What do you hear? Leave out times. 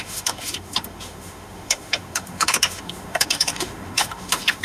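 Irregular light clicks and clinks from handling marinated pork steaks.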